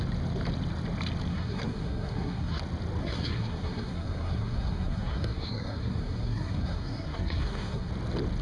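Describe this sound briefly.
Steady low wind rumble on the microphone aboard a Sunfish sailboat under way, with water slapping against the hull in short, irregular splashes.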